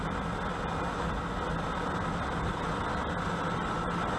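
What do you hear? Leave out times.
Honda SP125's single-cylinder engine running flat out at highway speed, with strong wind rush on the microphone.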